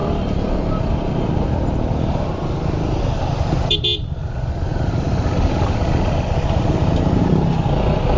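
Motorcycle being ridden through traffic: a steady engine drone with heavy wind noise on the helmet microphone. A short vehicle horn toot about three and a half seconds in.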